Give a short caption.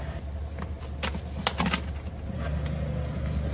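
Stainless popcorn kettle mixer running with a steady low hum as its blade stirs a bubbling sugar mixture.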